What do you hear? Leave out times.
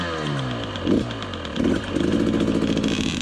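Dirt bike engines revving up and down as they ride, the nearest being a KTM off-road motorcycle.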